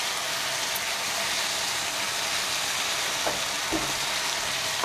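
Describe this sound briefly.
Chicken and vegetables sizzling in a non-stick frying pan as they are stir-fried with a silicone spatula: a steady frying hiss with a few light spatula scrapes.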